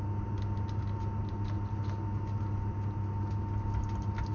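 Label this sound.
fork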